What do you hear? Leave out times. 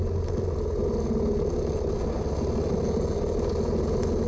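Enduro motorcycle engine running under load as the bike is ridden, holding a fairly steady note.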